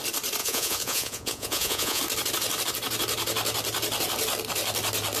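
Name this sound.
sandpaper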